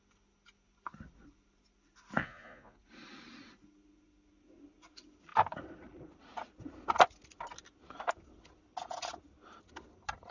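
Scattered small metal clicks, clinks and short scrapes as the trigger and lock parts of an antique percussion pocket pistol are handled and fitted together with a screwdriver, with one short scraping sound about three seconds in.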